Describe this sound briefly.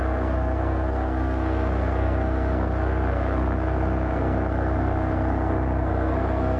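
Paramotor engine and propeller running steadily in cruising flight, a loud, even drone heard from the pilot's seat, close to the engine.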